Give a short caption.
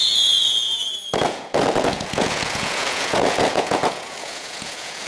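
Fireworks going off: rapid cracks and bangs.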